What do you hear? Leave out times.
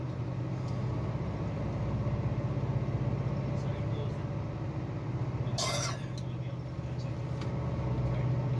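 A moving road vehicle heard from inside: a steady low engine and road drone while driving.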